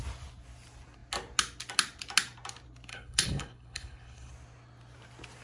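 Irregular sharp clicks and knocks, densest between about one and two and a half seconds in, with a heavier knock a little later, over a low steady hum.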